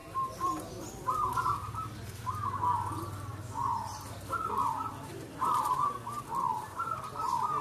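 Zebra dove (perkutut) singing: a string of short, rapid, rolling coo phrases at much the same pitch, one after another with brief gaps between them.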